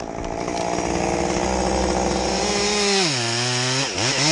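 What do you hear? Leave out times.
Gas chainsaw cutting through a pine trunk, the engine's pitch sagging and rising as the chain bites into the wood. It eases off and comes back several times.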